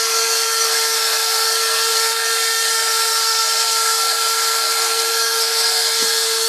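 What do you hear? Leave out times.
Router on a homemade pantograph running at a steady high-pitched whine while making a test cut in wood.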